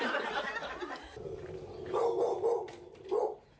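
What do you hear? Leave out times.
A dog whining in long, drawn-out cries with short breaks between them, after a moment of laughter and voices.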